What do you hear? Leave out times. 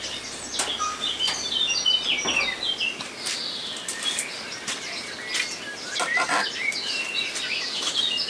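Several songbirds singing and chirping, with a few sharp clicks and knocks in between.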